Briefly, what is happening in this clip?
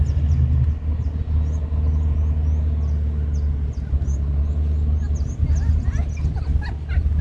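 A steady low motor hum.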